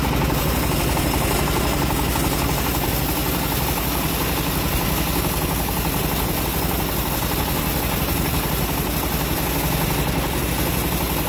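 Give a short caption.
Homemade bandsaw mill running steadily, its band blade sawing lengthwise through a hard johar log, louder in two stretches of the cut.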